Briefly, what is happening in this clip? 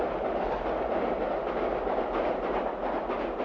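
Train crossing a steel girder railway bridge: the rumble of the cars with a steady clatter of wheels over the rail joints.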